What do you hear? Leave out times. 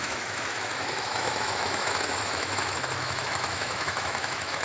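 Model Class 67 diesel locomotives hauling coaches around a model railway layout: a steady running hum and wheel rattle over the track.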